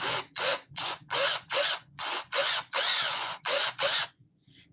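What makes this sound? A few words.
power drill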